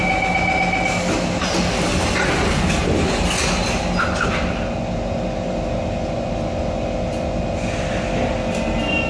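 Kawasaki Heavy Industries C151 MRT train at an underground station platform: a steady hum with several held tones. A few knocks and rattles come about one and a half to three and a half seconds in.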